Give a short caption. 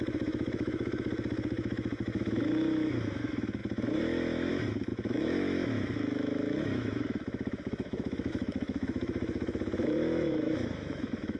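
Enduro motorcycle engine running at low trail speed.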